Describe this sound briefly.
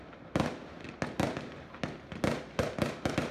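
Fireworks display.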